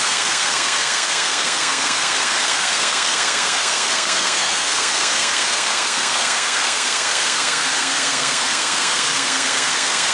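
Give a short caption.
Lionel O-gauge toy trains running on three-rail track: a steady rushing noise of wheels and motors on the rails, with a faint low hum coming and going.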